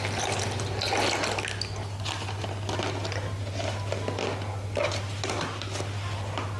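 Water poured from a plastic bottle onto the heating pack in a self-heating hot pot's plastic tray, followed by plastic clicks and knocks as the black plastic lid is handled and set on. A steady low hum runs underneath.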